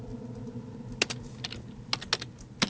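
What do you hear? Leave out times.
Typing on a computer keyboard.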